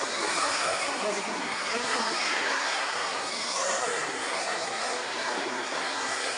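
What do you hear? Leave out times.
Several modified-class electric off-road RC cars racing. Their motors whine high, rising and falling in pitch with the throttle, over a steady hiss.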